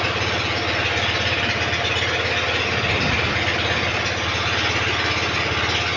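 A boat's engine running steadily, with a sudden brief dropout near the end.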